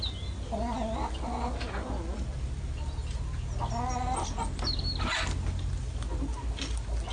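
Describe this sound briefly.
Hens clucking and giving short calls on and off, with a steady low rumble underneath.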